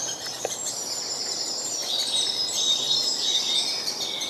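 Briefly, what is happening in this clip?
Great spotted woodpecker nestlings begging from inside the nest hole while an adult feeds them. Their calls come as high, buzzy chattering in repeated bursts of rapid notes.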